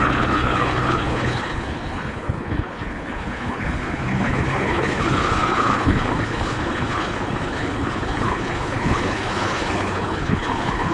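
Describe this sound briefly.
Motorcycle engine and road noise heard from the rider's seat while riding in city traffic.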